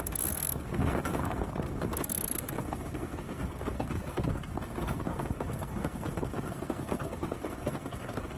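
DN iceboat's steel runners rumbling steadily over the ice as the boat sails, with some wind on the microphone.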